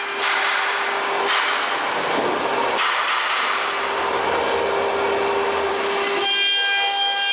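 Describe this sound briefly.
CNC router spindle whining steadily at high speed.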